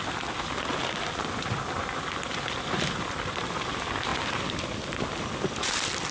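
Wood campfire crackling with scattered small pops, mixed with footsteps and rustling in dry leaf litter; the rustling grows louder about five and a half seconds in as he steps forward carrying the pot.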